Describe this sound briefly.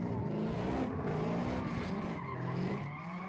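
Drift cars, one an old Toyota Corolla, sliding through a corner: engines revving hard, the pitch climbing and dropping over and over as the throttle is worked, with tyres squealing and screeching throughout.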